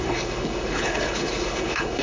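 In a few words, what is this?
helping hand tool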